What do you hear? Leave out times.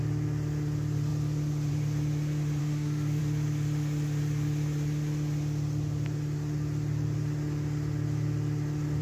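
Yamaha 242 jet boat's engines running steadily under way, a loud, even drone.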